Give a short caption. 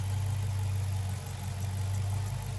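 2008 Dodge Charger R/T's 5.7-litre Hemi V8 idling steadily with the hood open, a deep even hum.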